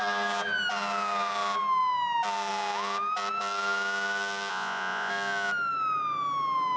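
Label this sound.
fire engine siren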